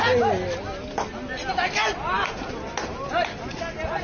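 Men's voices calling and shouting in short bursts around an open-air kabaddi court during a raid, over a background of crowd chatter, with three sharp smacks.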